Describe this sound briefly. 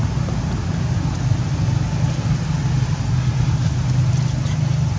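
Steady low rumble and hiss of outdoor background noise, even throughout, with no distinct event standing out.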